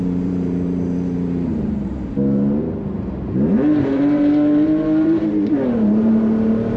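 BMW E46 3 Series engine heard from inside the cabin while being driven through the gears. It holds steady, falls away about one and a half seconds in, and climbs under acceleration about three and a half seconds in. It drops with an upshift about five and a half seconds in, then rises again.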